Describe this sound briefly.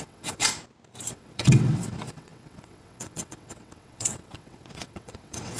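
Small metal head bolts clicking and tinkling, one after another in an irregular run of faint light clicks, as they are dropped into the bolt holes of a Dynamite .12 nitro engine's cooling head.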